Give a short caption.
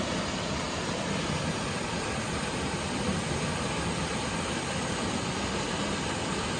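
Mountain stream after rain, water rushing in small cascades over and between granite boulders: a steady, unbroken rush.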